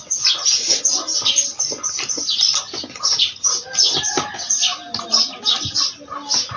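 Close-miked eating by hand: fingers squishing and mixing rice in a steel bowl, then wet chewing and lip smacks, a rapid run of short clicky mouth sounds.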